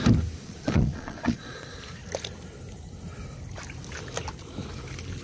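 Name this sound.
kayak hull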